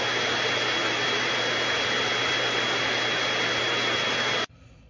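Small handheld vacuum cleaner running steadily with a high motor whine as it sucks up clumps of shed pet fur from a tiled floor; the sound cuts off abruptly near the end.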